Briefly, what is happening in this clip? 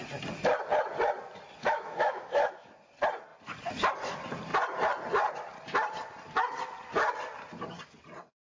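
Rottweiler barking at a kennel's bars.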